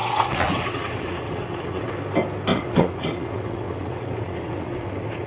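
Tap water running into a stainless-steel pan of soapy water in a steel sink, with a few light clinks of metal pans about two and a half seconds in.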